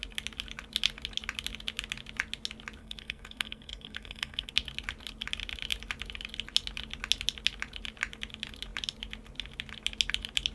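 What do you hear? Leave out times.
Continuous fast typing on a plateless, undampened Klippe T custom mechanical keyboard with JWK Lilac linear switches and ePBT PBT keycaps.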